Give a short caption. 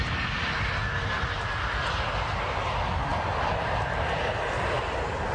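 Lockheed SR-71 Blackbird's twin Pratt & Whitney J58 jet engines running loud and steady at full power with afterburners lit for takeoff.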